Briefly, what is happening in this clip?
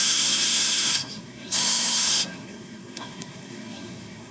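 Stryker powered surgical wire driver whirring at high speed in short bursts, five on-off pulls of the trigger, as it advances a K-wire through the fibula into the tibia.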